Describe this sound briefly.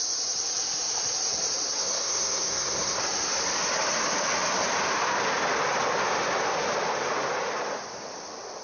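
Two electric trains pass in turn on an electrified main line.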